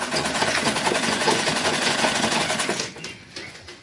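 Necchi sewing machine running fast, its needle stitching along the edge of a cloth in a rapid, even rhythm, then stopping about three seconds in.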